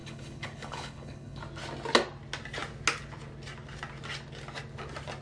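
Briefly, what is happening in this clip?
Cardboard box and paper insert of a car diffuser kit being handled, with light rustling and a few sharp clicks and taps.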